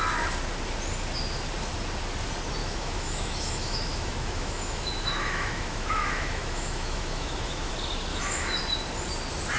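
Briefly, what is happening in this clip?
A crow cawing several times, the harsh calls coming in pairs and short runs, with small songbirds chirping high in the background.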